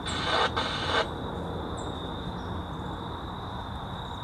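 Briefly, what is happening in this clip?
Distant jet airliner climbing away after takeoff: a steady low rumble.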